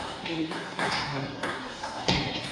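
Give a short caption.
Table tennis balls clicking off rubber bats and the tabletop in a doubles rally, a quick irregular run of sharp ticks.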